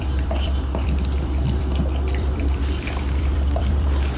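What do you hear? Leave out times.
Dog chewing and licking an oxtail bone: faint, scattered wet smacks and clicks.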